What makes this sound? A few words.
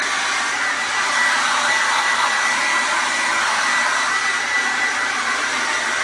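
hair dryer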